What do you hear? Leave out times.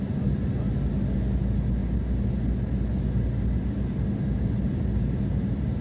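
Steady cabin noise of a twin-engine regional jet on descent: turbofan engine drone and rushing airflow, heaviest in a low hum, with a few faint steady tones above it.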